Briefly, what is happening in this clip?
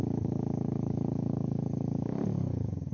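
Honda CBR150R's single-cylinder four-stroke engine revving through a replica ProLiner slip-on exhaust, run without hitting the rev limiter.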